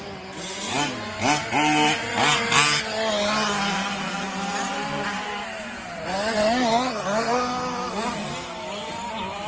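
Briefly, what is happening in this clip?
Several remote-control 4WD race trucks' motors running, their pitch rising and falling constantly and overlapping as the trucks accelerate and brake around the dirt track, with scattered clicks and knocks.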